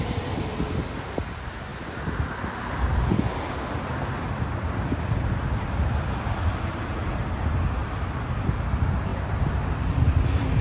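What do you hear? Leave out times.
Road traffic passing through a street intersection, with wind buffeting the microphone.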